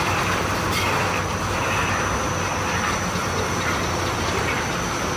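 Horizontal spiral strip accumulator running: steel strip feeding and coiling over its steel rollers with a steady metallic rolling rattle that swells and eases, over a thin steady high whine.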